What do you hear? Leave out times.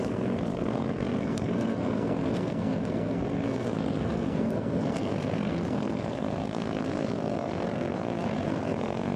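The small 6–7 hp longtail engine of a ketinting racing boat running at full throttle, a steady loud drone that holds without a break.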